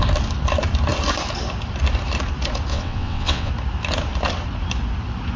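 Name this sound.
plastic wrapper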